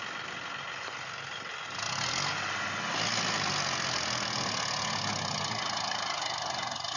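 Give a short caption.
Sonalika DI 35 RX tractor's diesel engine working hard, pulling a trailer heaped with earth through soft ground as its rear tyres churn up dirt.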